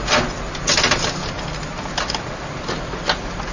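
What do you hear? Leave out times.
Scattered clicks, taps and light knocks of hands handling an NZXT all-in-one liquid cooler's radiator and fans inside a PC case.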